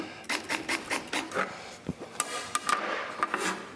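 Milwaukee cordless drill spinning a small bit into the board to make a pilot hole, a steady motor whine for about a second and a half starting a little past halfway, amid clicks and knocks of the drill and tools being handled on the bench.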